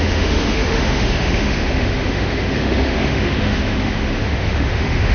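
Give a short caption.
Wind buffeting a phone's microphone outdoors: a steady, uneven low rumble with a hiss of wet street noise behind it.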